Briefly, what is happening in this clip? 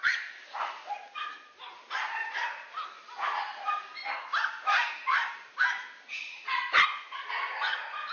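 Small dogs yapping almost without a break.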